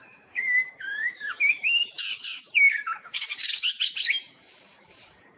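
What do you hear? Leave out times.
White-rumped shama (murai batu) singing two bouts of loud, varied whistled phrases with quick rising and falling notes.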